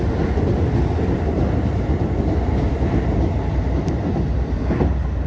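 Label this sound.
train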